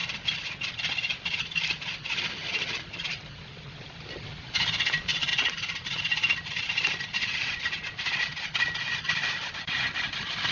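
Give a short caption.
Turning tool cutting into a large wooden blank spinning on a wood lathe: a continuous rasping cut with a high whine and many small clicks from the chips.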